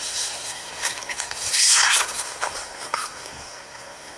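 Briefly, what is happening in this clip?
Paper playing cards being handled close to the microphone.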